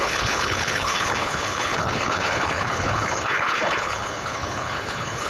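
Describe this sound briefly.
Wind rushing over the microphone of a moving vehicle, with road noise underneath, surging in gusts a few times.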